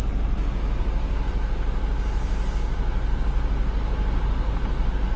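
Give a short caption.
Scania S460 truck's 13-litre six-cylinder diesel running, heard inside the cab as a steady low rumble.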